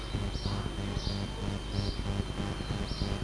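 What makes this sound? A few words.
bird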